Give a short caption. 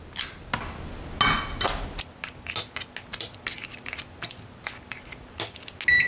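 A metal scoop clinking and scraping against a steel bowl and china plates as mashed potato is portioned out.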